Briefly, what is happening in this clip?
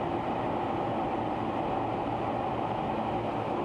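Inside a 485 series electric train car running at steady speed through a long tunnel: loud, even wheel-and-rail running noise with a constant hum, and no rail-joint clicks.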